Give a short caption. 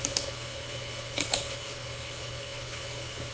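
A handful of sharp computer keyboard and mouse clicks over a steady low electrical hum.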